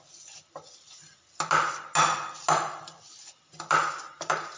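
Wire potato masher pressing boiled potatoes in a glass bowl and knocking against the glass: a few light taps, then five sharp clinks in the second half, each dying away quickly.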